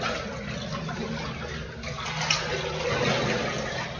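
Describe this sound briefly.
Water splashing and rushing in uneven surges as someone wades through the shallow spring water running along the rock-cut Hezekiah's tunnel.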